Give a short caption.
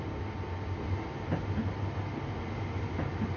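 Class 323 electric multiple unit heard from inside the passenger saloon while running: a steady electric whine over a low rumble, slowly getting louder.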